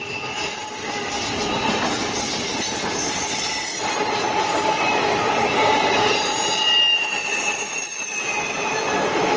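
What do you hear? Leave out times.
Intermodal freight train cars rolling past, their steel wheels squealing in high, wavering tones over the steady noise of wheels on rail.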